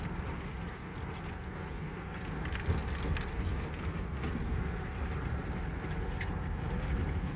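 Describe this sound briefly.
Fiat Panda 4x4 driving down a rough off-road track.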